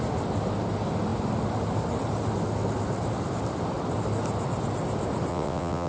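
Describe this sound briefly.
Grassland insects stridulating in the dry grass.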